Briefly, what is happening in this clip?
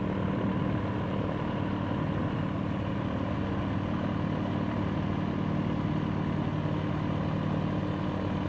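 Aerolite 103 ultralight's engine idling steadily with its pusher propeller turning, heard up close.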